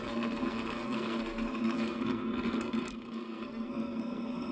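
Drill press running with a hand-ground twist drill cutting into a metal plate: a steady motor hum under the rasp of the bit throwing chips, with a click about three seconds in. The bit's back relief angle is off, so it rubs and welds chips onto the relief as it cuts.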